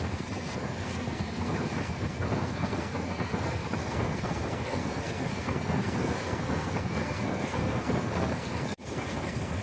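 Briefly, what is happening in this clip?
Passenger train running at speed, heard from an open coach window: a steady loud rush of wheels on rail and running gear with wind buffeting the microphone.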